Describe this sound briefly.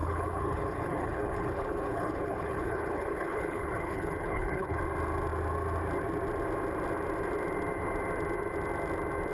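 Suzuki V-Strom DL1000's V-twin engine running steadily under way, heard over the bike-mounted microphone along with wind and road noise; the engine note rises and falls a little with the throttle.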